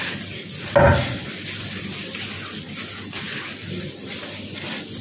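Hands rubbing and kneading crumbly semolina dough against a glazed clay bowl, a soft steady scraping and rustling, with one sharp knock about a second in.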